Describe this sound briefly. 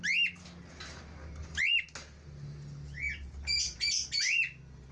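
A pair of cockatiels calling in a cage: short, sharply rising chirps and squawks in quick clusters.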